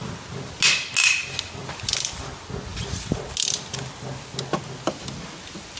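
Ratchet wrench on an 8 mm hex-bit socket breaking loose cylinder head bolts: sharp metallic cracks, the loudest about a second and a half and a second in, and quick runs of ratchet clicks about two and three seconds in.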